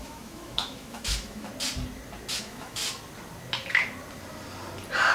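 Setting-spray pump bottle spritzing mist onto the face: about six short hisses, roughly half a second apart, with a longer, softer hiss near the end.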